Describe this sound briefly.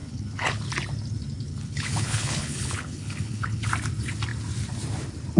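Hands groping in a wet, muddy crab burrow: small squelches and sloshes of mud and water.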